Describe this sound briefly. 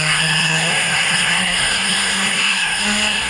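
Racing kart's two-stroke engine at full race pace.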